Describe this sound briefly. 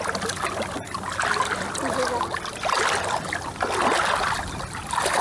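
Shallow floodwater sloshing and splashing around legs and hands as a fine monofilament gill net is worked and fish are picked out of it.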